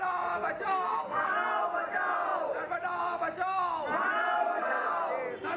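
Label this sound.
crowd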